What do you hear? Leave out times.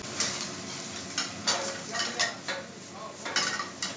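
A metal ladle clinking and scraping against a steel frying pan as food is stirred over a gas burner, with the sizzle of frying underneath. Many short, sharp clinks.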